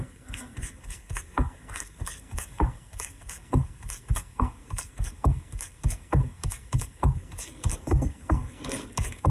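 Ink blending tool rubbing and dabbing Distress Oxide ink onto card through a stencil: a steady run of faint short strokes, about one a second.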